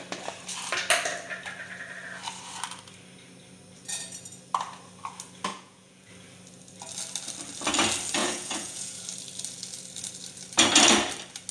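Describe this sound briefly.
Whole spice seeds sizzling in hot oil in a small stainless-steel saucepan, tempering for dal, after several sharp taps and clinks of utensils against the pan.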